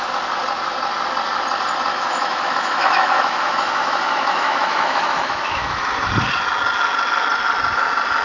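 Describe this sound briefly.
Heng Long 1/16 scale RC Panzer III running on grass: a steady whine from its electric drive motors and stock plastic gearboxes, with its Impact metal tracks rattling.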